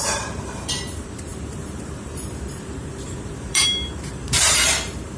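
Light clinks of small hard objects, the clearest a short ringing clink nearly four seconds in, followed by a brief rustle lasting about half a second.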